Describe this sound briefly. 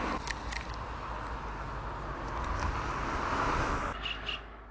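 Road traffic passing close by.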